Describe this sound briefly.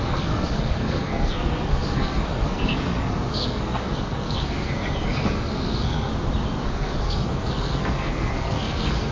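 Outdoor ambience of small birds chirping in short scattered calls over a steady low rumble.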